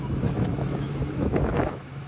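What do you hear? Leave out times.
A boat's motor running steadily at a constant low pitch, with wind gusting on the microphone.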